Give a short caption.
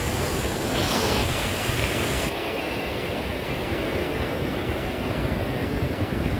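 Steady roar of a swollen river rushing through rapids and a rocky canyon: dense white-water noise.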